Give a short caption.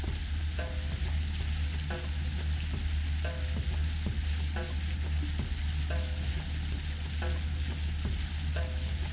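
Motorboat running along a river: a steady low engine hum under a hissing rush of water and wind.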